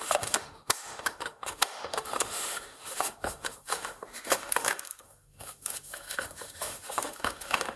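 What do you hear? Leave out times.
Plastic parts of a Mercedes-Benz S-Class LED headlight being worked by hand: a run of sharp clicks, cracks and scraping as the inner reflector is popped off its mount and pulled out of the housing.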